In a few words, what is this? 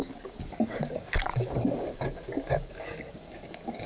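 diver bubbles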